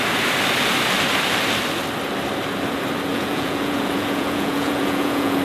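John Deere 9870 STS combine harvesting corn: a steady rushing machine noise, with a steady hum coming in about halfway through.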